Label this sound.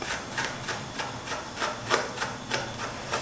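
dog brush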